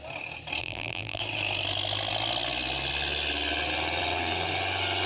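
Belarus 510 tractor's diesel engine running steadily, growing louder about a second in.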